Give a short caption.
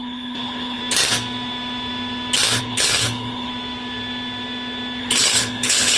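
MIG welder arc crackling in a series of short tack welds on a sheet-steel quarter-panel patch.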